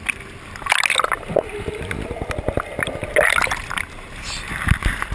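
Sea water sloshing and splashing against a GoPro's waterproof housing held at the surface while swimming, with two loud splashes about one and three and a half seconds in and several short slaps of water.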